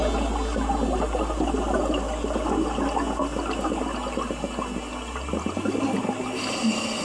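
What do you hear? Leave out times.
Scuba breathing underwater: gurgling, bubbling exhaust from a diver's regulator.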